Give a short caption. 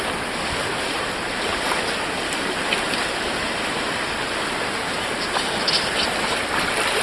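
Steady rush of shallow river current rippling over stones.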